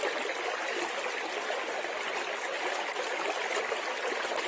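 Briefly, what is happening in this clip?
Creek water running steadily over rocks, an even rushing without let-up.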